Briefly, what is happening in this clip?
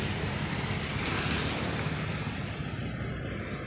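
Road traffic: the steady rumble of cars and motorcycles driving past, swelling and fading as vehicles go by.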